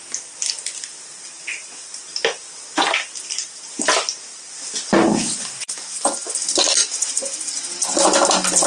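Liquid cleaner squirted in short spurts from a squeeze bottle onto a moped's cylinder and cylinder head standing in a metal pan, with a single knock about four and a half seconds in, then a bristle brush scrubbing the cooling fins near the end.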